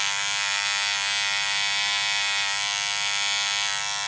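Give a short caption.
Electric beard trimmer running with a steady hum as it trims the beard.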